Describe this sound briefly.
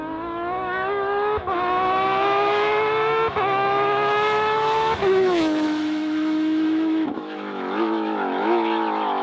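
Porsche 997 GT3 rally car's naturally aspirated flat-six engine at full throttle, climbing in pitch through several quick upshifts.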